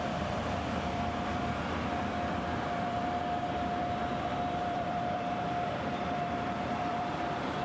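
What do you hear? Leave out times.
Container freight train hauled by a class 3E/1 electric locomotive running through the station, its wagons rolling past in a steady rush of wheel and rail noise.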